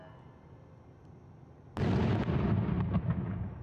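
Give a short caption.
Two short horn-like warning tones.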